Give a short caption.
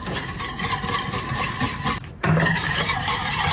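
Wire whisk beating cocoa powder and milk in a small stainless steel saucepan.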